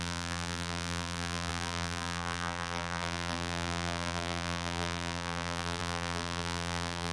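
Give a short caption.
Honda GX200 single-cylinder engine of a gas pressure washer running steadily, with the hiss of the high-pressure water jet spraying against a tractor's tyre and steel steps.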